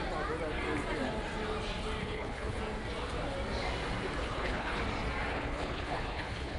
北投站 Beitou, Taipei City - below of the MRT track